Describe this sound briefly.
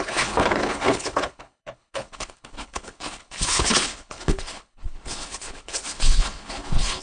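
Cardboard toy box and its plastic packaging being opened and handled: irregular rustling and crinkling of cardboard, paper and plastic wrap.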